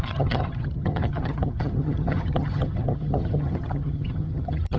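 Wind buffeting the microphone, with water splashing and slapping beside a kayak as a hooked speckled trout thrashes at the surface.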